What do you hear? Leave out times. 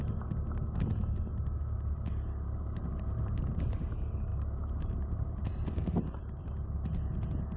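Motorcycle engine running steadily on the move, a constant low drone with short clicks and knocks scattered through it.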